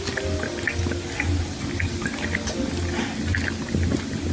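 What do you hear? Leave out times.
Rottweiler puppy chewing and mouthing a Cavalier King Charles spaniel's ear: faint wet smacking and small clicks.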